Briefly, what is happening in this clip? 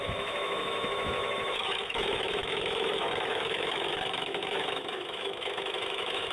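Electric-motor-driven branch chipper running and chewing up branches fed into its chute, a steady mechanical din broken by irregular cracking and splintering of wood that surges louder as branches are bitten off.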